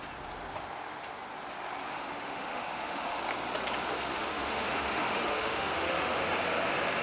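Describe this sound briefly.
Steady road noise of wheels rolling on pavement, with a faint low hum underneath.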